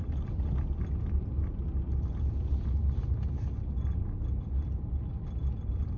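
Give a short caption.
Steady low rumble of a vehicle driving along a paved road, engine and tyre noise heard from inside the cab.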